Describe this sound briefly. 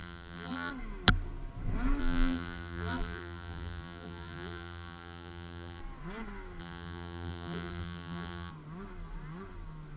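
Snowmobile engine revving up and down again and again under throttle.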